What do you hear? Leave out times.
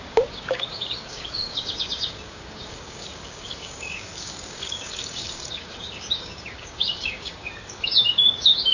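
Birds chirping and singing.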